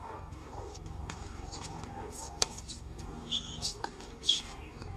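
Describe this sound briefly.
Tennis rally on a hard court.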